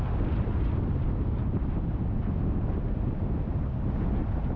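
Steady low rumble of a car driving along a road: wind buffeting the dashcam microphone, mixed with road and tyre noise.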